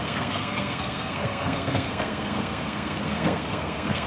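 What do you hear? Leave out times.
Mack garbage truck with a McNeilus automated side-loader body emptying wheeled carts: the diesel engine runs steadily while the hydraulic arm lifts and dumps the carts.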